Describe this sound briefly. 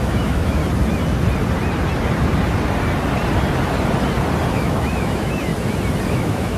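Sea surf washing in continuously, swelling and easing.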